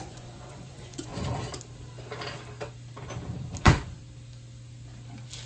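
Slotted spatula scraping and knocking against a wok as stir-fried shredded beef is scooped out onto a plate: a few scrapes and sharp knocks, the loudest about three and a half seconds in, over a steady low hum.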